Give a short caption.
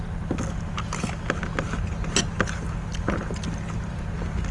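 Eating at a table: scattered light clicks and taps of a spoon and fingers on plates at irregular moments, over a steady low rumble.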